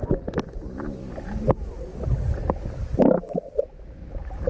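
Muffled underwater sound from a submerged camera: a dull low rumble of water with scattered sharp clicks and bubbly gurgles as a swimmer moves close by.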